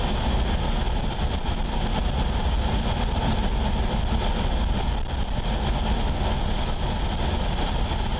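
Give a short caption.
Steady road and engine noise of a car driving along a highway, heard from inside the cabin: a constant low rumble with no separate events.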